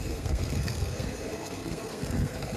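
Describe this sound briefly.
Small fish frying in a steel pan of hot oil on a gas burner, a steady sizzle, with a fluctuating low rumble of wind on the microphone underneath.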